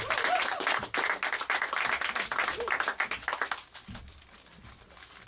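A small crowd applauding, with a few whoops at the start, the clapping dying away about three and a half seconds in.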